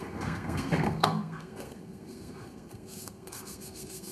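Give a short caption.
Light rubbing and faint scratchy strokes of a pad wiping the sticky inhibition layer off a cured gel nail tip.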